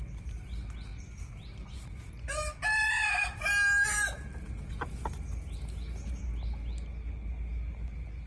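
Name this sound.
rooster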